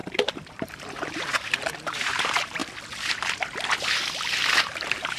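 Muddy water sloshing and squelching as hands and legs work through thick wet mud, with trickles and splashes of muddy water scooped up and poured off with a bowl. Crackly and uneven, swelling louder a couple of times.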